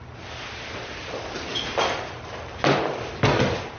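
A horse blanket being handled and pulled off a pony, the fabric rustling, with three sharp knocks about two, three and three and a half seconds in, the last two the loudest.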